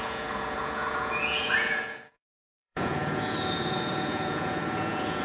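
Steady mechanical hum with a few steady tones running through it and a few short high squeaks. It cuts out completely for about half a second a little after two seconds in, then resumes unchanged.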